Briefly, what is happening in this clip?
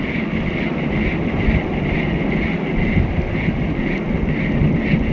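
Baitcasting reel cranking in a lipless crankbait.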